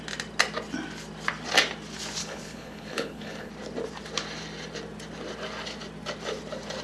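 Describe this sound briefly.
An upturned plastic bowl and a magazine being slid and scraped over the floor by hand, in short irregular scrapes and light clicks, with a steady low hum underneath.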